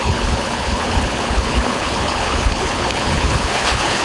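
Steady rain and wind noise heard from inside a moving vehicle, with a gusting low rumble underneath.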